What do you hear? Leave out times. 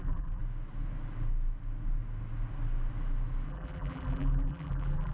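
Mercedes-AMG A45's turbocharged four-cylinder engine heard under loud wind noise and rumble from the rough road surface.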